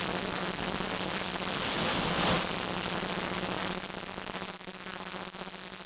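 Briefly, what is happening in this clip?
A dense, loud wall of noise from dozens of overlaid, sped-up video soundtracks blurring into a jet-engine-like roar.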